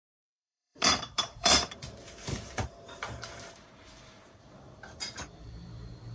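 Porcelain dishes clinking and knocking as they are set down on a tray: two sharp knocks about a second in, then several lighter clinks, and a couple more clicks later on.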